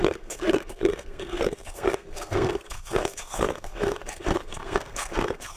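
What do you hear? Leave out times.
Crushed ice being bitten and chewed, close-miked: a continuous, rapid run of sharp crunches.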